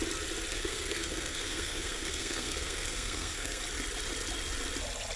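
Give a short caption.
Bathroom tap running into a washbasin, filling it with water.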